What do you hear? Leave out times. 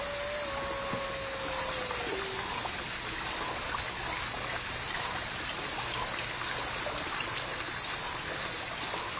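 Night ambience of crickets chirping in a steady, regular pulse over a faint hiss.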